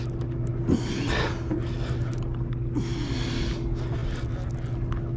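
Steady drone of a sportfishing boat's engine, with a man breathing hard in short gasps while he cranks a reel against a hooked bluefin tuna.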